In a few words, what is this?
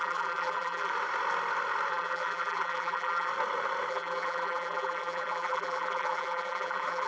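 engine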